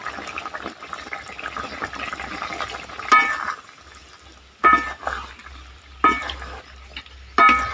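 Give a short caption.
Ridge-gourd and potato curry bubbling in a wok as poppy-seed paste is scraped in and stirred, a crackly simmer.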